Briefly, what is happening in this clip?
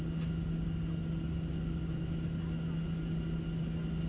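Cabin noise of a Boeing 737 on the ground after landing: the jet engines' steady low hum over a low rumble, holding even throughout.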